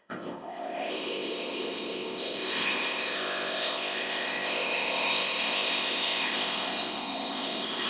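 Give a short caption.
Table saw starting up suddenly and running.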